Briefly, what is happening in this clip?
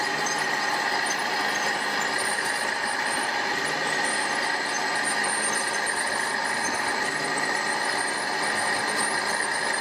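Radio-controlled construction models running with a steady high whine.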